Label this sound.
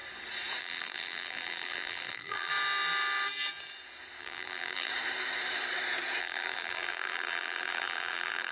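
train horn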